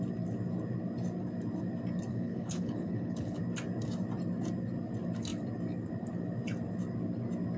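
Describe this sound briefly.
Someone eating by hand: scattered small clicks and chewing sounds over a steady low room hum.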